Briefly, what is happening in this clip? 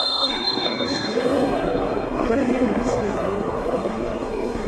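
Indistinct voices talking, echoing in a large indoor sports hall.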